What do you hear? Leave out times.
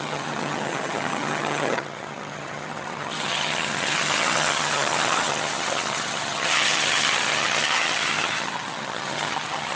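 Water from a broken water main gushing up through a flooded street, a steady rushing noise.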